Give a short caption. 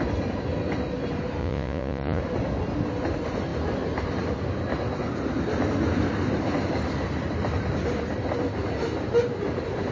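Freight train of tank cars and autorack cars rolling steadily past, wheels clattering over the rail joints.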